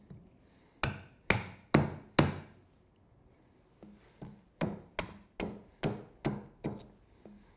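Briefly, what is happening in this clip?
Carving hatchet chopping a wooden spoon blank that rests on a chopping block.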